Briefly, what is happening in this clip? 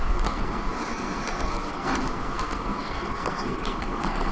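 Typing on a computer keyboard: scattered, irregular key clicks as a word is typed.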